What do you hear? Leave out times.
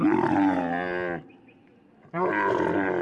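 Camel grunting: a run of loud calls with short pauses between.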